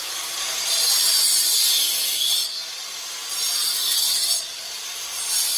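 Handheld angle grinder cutting into a brick wall: a harsh grinding whine whose pitch sags and recovers several times as the disc bites into the brick.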